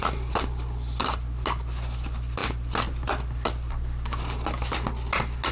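A deck of tarot cards being shuffled and handled by hand, giving a run of short, sharp, irregular snaps and taps.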